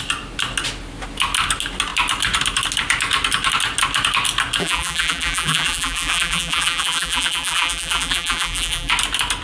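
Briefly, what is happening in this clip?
Typing on a MKF14S Bossmonster TFG mechanical keyboard with pink speed switches: a few scattered keystrokes.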